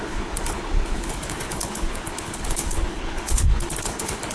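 Typing on a computer keyboard: irregular keystrokes in short runs, busiest near the end, with a dull thump about three and a half seconds in.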